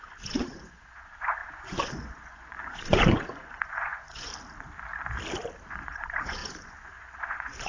Kaunas, Lithuania, microphones in the beach sand
stereo hydrophone buried in the beach's sand and mono hydrophone in lagoon's water
Kauno miesto savivaldybė, Kauno apskritis, Lietuva, 19 August 2021, 14:10